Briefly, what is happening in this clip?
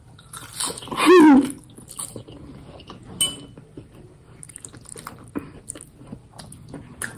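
Mukbang eating sounds: a metal fork clicking and scraping against a small stainless steel bowl and plate, with wet chewing and smacking of saucy pasta.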